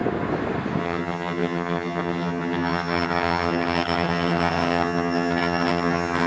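Class 66 diesel freight locomotive hauling tank wagons as it approaches and passes at speed, a steady, growing wash of engine and wheel-on-rail noise that gets louder toward the end. A thin high wheel squeal comes in around the middle.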